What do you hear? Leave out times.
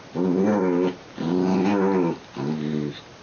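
Small dogs play-growling as they wrestle, about five drawn-out growls with short pauses between them.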